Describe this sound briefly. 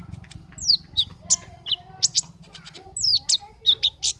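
Caged male kolibri ninja sunbird chirping rapidly and without pause.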